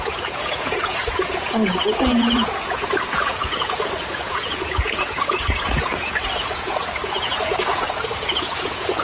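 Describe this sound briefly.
Steady high-pitched insect chorus with pulsing chirps, over light rustling and a few soft knocks, with faint voices now and then.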